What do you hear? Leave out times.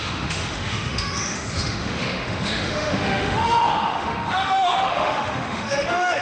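Sounds of a basketball game in a gym hall: the ball bouncing on the wooden court, sneakers squeaking and players' indistinct calls, all with hall reverberation.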